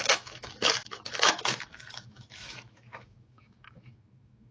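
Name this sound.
card pack wrapper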